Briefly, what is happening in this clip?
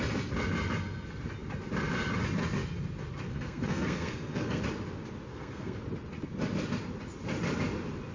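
Freight train cars rolling past, wheels clicking and clattering over the rails, with intermittent high-pitched wheel squeals.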